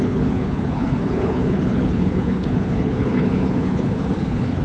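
Outboard motor on a small launch running steadily, a low even hum over a rumble.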